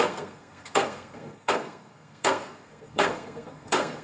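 Sharp knocks repeating at an even pace, about one every three quarters of a second, six or so in a row, each with a short ring after it.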